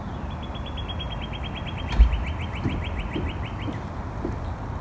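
A small songbird singing one long, even trill of rapid identical high notes, about nine a second, lasting about three seconds. A steady background hiss runs under it, and there is a dull thump about two seconds in.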